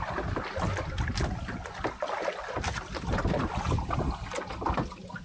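Water and wind noise around a small fishing boat at sea, with irregular knocks and handling sounds.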